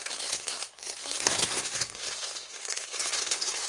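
Packaging crinkling and rustling as a cross-stitch kit is handled and unwrapped, with a brief lull about a second in.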